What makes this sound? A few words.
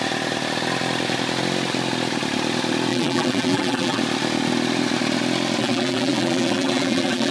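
go-kart engine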